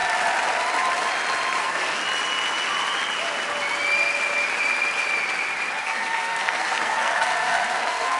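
Live audience applauding and cheering, with drawn-out cheers held over steady clapping.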